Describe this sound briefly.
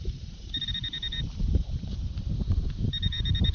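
A handheld metal-detector pinpointer beeping in rapid, high-pitched pulses as it is probed in a dug hole, signalling metal in the soil.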